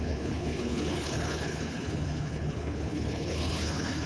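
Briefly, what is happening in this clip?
Grand Central Class 180 diesel multiple unit running alongside the platform. A steady low drone from its underfloor diesel engines grows louder as it nears. As the coaches go by.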